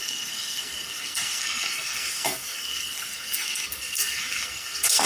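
Prawn curry gravy cooking in a metal kadai on a gas stove, a faint steady sizzle, with a few light clinks of metal and one loud metal clatter about four and a half seconds in.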